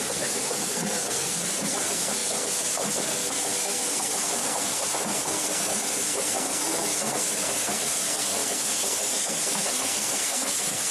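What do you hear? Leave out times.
Narrow gauge train hauled by Darjeeling Himalayan Railway steam locomotive No. 19, heard from an open-sided carriage while running: a steady hiss of steam with many scattered clicks and rattles from the wheels and carriage.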